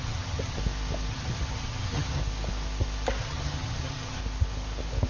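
Steady electrical hum from the sound system, with faint scattered knocks and two low thumps near the end.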